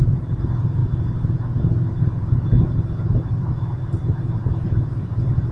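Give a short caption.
Steady low rumbling hum with no distinct events.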